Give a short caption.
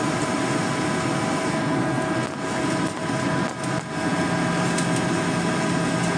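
Boeing 737 cabin noise on the landing approach: the steady noise of the jet engines and the airflow past the fuselage, heard from a seat by the wing.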